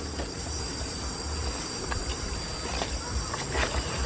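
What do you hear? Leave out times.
Steady high-pitched drone of insects in the surrounding trees, with leaves rustling as a leafy branch is handled.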